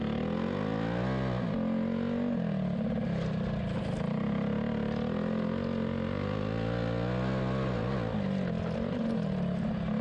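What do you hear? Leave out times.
Heavily modified 212 cc-class clone-block single-cylinder four-stroke go-kart engine, heard onboard and loud.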